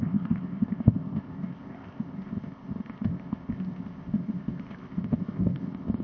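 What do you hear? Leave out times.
Underwater sound from a camera held below the surface: a loud, steady, muffled rumble and gurgle of moving water, with scattered faint clicks throughout.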